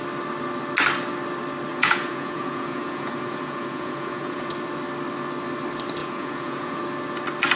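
Computer keyboard keystrokes and mouse-button clicks: sharp double clicks about one and two seconds in, a few faint clicks later, and a louder click near the end, over a faint steady hum.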